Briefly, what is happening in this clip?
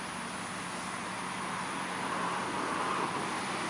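Steady road traffic noise that swells and fades gently as vehicles pass, over a low steady hum.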